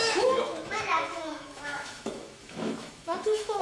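Young children's voices laughing and calling out in short high-pitched bursts, about once a second.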